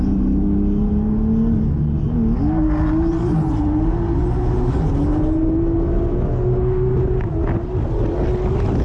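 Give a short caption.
Drift car engine revving hard up and down, heard from inside the cabin, with tyres screeching.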